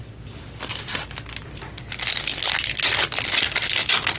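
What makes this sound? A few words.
card pack wrapper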